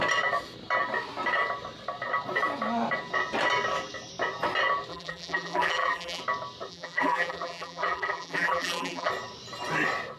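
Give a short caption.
Plate-loaded lever chest press machine clinking through a set of reps.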